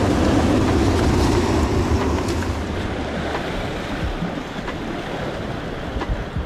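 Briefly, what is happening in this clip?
Sea waves washing against a rocky shore.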